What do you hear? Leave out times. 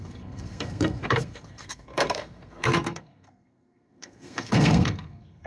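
Irregular sharp knocks and clicks, some in quick clusters.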